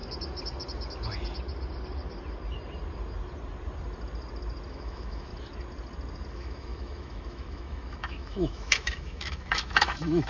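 A high-pitched insect trill, rapid even pulses of about ten a second, stops about a second in and resumes for several seconds, over a steady low rumble. Near the end there are a few sharp clicks and a brief low vocal sound.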